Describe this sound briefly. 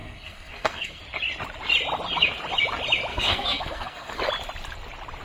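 Wet mud and water splashing and sloshing as a basin is scooped full of pond mud and carried through the mud.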